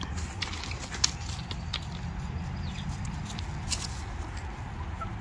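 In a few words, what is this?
chicken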